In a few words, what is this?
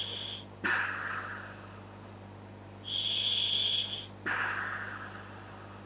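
scuba regulator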